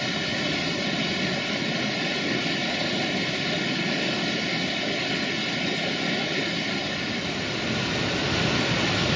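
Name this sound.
flowing water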